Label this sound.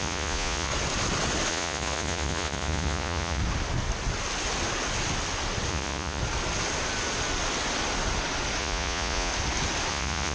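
ocean surf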